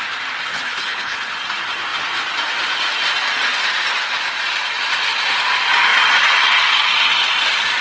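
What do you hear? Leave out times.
A toy electric train running round its plastic track.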